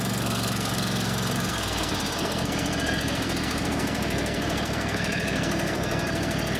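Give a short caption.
Craftsman GT3000 riding mower's 23 hp Kohler engine running steadily after a no-start fix.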